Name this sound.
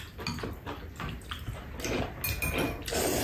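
noodle slurping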